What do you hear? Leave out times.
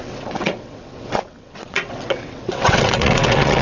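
PowerPro 1000-watt two-stroke portable generator: a few clicks and knocks while it is readied.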